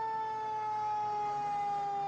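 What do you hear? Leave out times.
Fire truck siren sounding one long tone.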